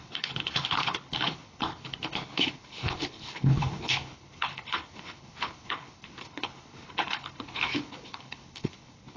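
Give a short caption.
Irregular small clicks and taps from hands handling a plastic diffuser base and driving small screws into it with a screwdriver, with an occasional louder knock of the housing.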